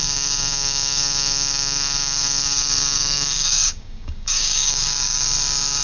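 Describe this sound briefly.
Coil tattoo machine buzzing steadily as it lines skin.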